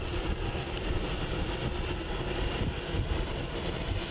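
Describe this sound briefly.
Airbus A340-600 jet airliner's engines running at approach power, a steady rumbling roar that holds level throughout.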